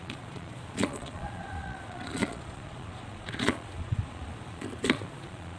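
Kitchen knife cutting through fresh pineapple chunks, each stroke ending in a sharp knock on the wooden board beneath; four cuts, roughly a second and a half apart.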